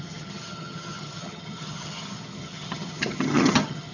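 Microfibre towel being wiped across the floor, with a brief, louder rubbing swell near the end, over a steady low hum.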